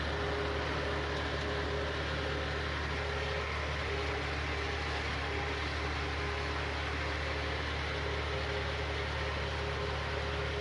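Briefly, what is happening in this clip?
Massey Ferguson tractor's diesel engine running steadily at a constant speed while mowing, heard from the driver's seat.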